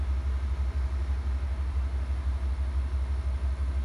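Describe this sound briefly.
Amtrak passenger train standing still with its diesel locomotives idling: a steady low rumble with a few faint steady tones and no change in level.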